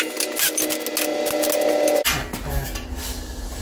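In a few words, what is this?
tools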